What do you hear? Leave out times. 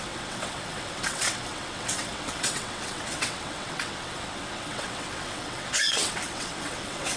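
Hands handling and opening a small cardboard accessory box.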